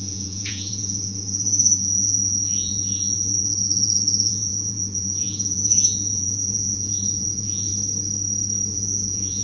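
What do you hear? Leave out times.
Crickets singing: a steady high-pitched trill.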